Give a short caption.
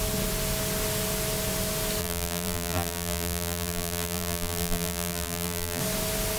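Room tone.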